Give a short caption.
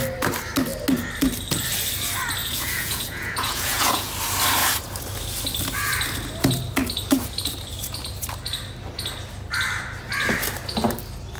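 A hand squeezing and kneading wet, crumbly soil in a plastic bucket: irregular squelching and crackling.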